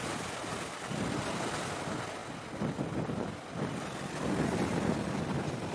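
Wind buffeting the microphone in irregular gusts over a steady rush of sea.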